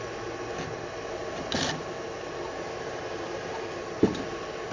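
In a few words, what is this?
metal plates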